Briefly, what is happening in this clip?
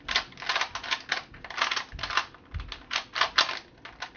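A 3x3 Rubik's cube being turned fast one-handed in a speedsolve: rapid runs of plastic clicking and clacking, in bursts with short pauses between them.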